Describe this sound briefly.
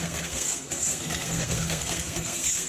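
Wire whisk beating a thick egg-yolk, sugar and flour paste around a stainless steel bowl as hot milk is worked in for pastry cream, a rhythmic scraping and clicking of the whisk against the metal.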